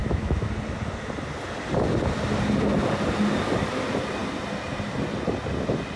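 ÖBB Class 1116 Taurus electric locomotive arriving slowly at the head of a Railjet, its wheels clattering with irregular knocks over the track. It gets louder about one and a half seconds in as the locomotive passes, with a low steady hum for a few seconds, then the coaches roll by.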